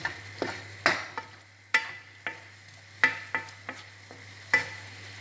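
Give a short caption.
Wooden spoon stirring noodles in a frying pan, knocking and scraping irregularly against the pan, over a steady sizzle of frying.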